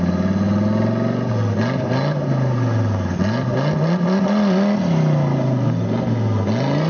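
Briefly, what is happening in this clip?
Engine of a 4x4 off-road trial buggy revving hard over and over.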